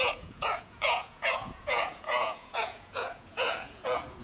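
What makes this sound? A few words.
sea lion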